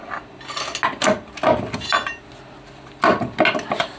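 Hand tools clinking and knocking on the cast front timing cover of a Mercedes M102 engine as its bolts are undone: a string of irregular metallic clinks, the loudest about three seconds in.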